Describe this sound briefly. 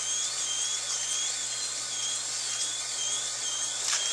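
Green Star Twin Gear juicer running, a slow masticating juicer: a steady motor hum under irregular crackling and snapping as its twin gears crush leafy greens pushed down the feed chute. A faint, high wavering whine comes and goes over the hum.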